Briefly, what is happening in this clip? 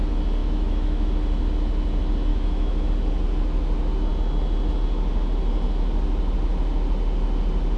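Gillig Advantage transit bus heard from inside the passenger cabin while under way: a constant low road and engine rumble.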